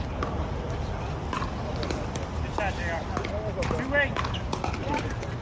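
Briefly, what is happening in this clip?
Pickleball paddles striking a hard plastic ball.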